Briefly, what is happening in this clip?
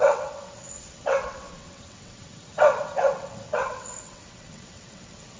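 A dog barking, about a dozen sharp barks in groups of one to four, the first trailing off into a wavering whine.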